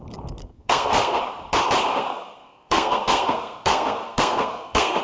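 Handgun shots fired in quick pairs, each shot followed by an echo off the range berm. The first shot comes about a second in, and a new pair follows roughly every second: double taps on each target in an IPSC course of fire.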